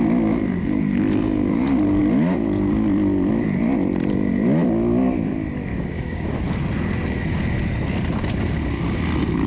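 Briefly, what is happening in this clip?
Motocross bike's engine heard from the rider's own onboard camera, revving up and down continuously as it is ridden hard over a dirt track, with rising revs after each brief easing off of the throttle.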